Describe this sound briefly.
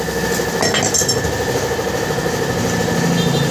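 Hammer blows on a dented motorcycle wheel rim as it is straightened by hand.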